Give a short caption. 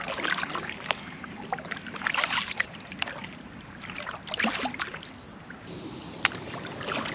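Canoe being paddled.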